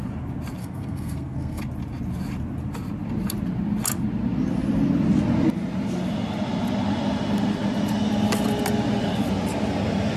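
Heavy municipal collection truck's engine running nearby: a steady rumble that climbs in pitch about four seconds in, drops back abruptly near six seconds and then holds. A sharp click about four seconds in.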